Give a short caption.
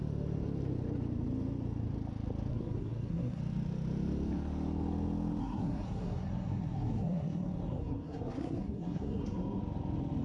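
Mutt motorcycle's single-cylinder engine running under load over rough dirt, its revs rising and falling again and again as the rider opens and closes the throttle.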